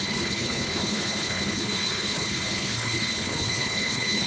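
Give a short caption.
PE/PP rigid plastic pelletizing line running: the steady noise of its extruder and machinery, an even hiss with a steady high whine over a low hum.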